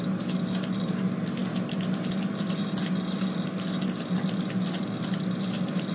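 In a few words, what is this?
clicking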